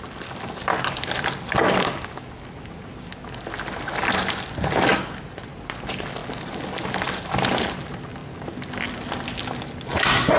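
Homemade balloon stress ball squeezed and pressed by fingers on a tabletop: the rubber skin rubs and squishes in several short bursts, the loudest near the end.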